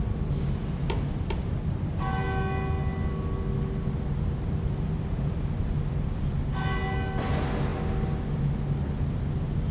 Westminster Abbey. - Dean's Yard, Westminster Abbey - Morning Prayer Bell.
Dean's Yard: an oasis of peace and calm amidst the noise of central London. The bell is calling worshipers to morning prayer in Westminster Abbey.
London, UK, 22 June 2017, ~07:00